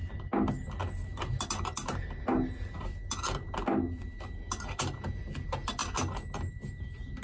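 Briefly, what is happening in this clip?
Irregular small metallic clicks, taps and rattles of hands and tools working cables and terminals on top of lead-acid batteries, over a steady low rumble and a faint steady high whine.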